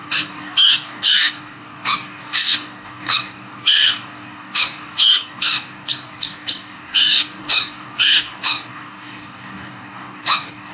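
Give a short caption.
Brown-throated sunbird calling over and over.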